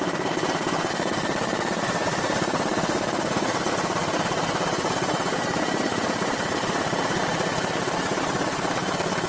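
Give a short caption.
Steady helicopter noise: engine and rotor drone with a thin high whine over it.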